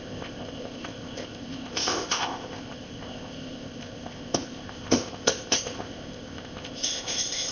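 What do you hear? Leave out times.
A pot of food simmering with a steady bubbling.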